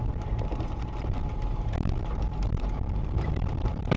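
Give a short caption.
Off-road vehicle driving along a rutted snowy forest track, heard from inside the cab: steady low engine and road rumble with a faint steady whine, and scattered knocks and rattles.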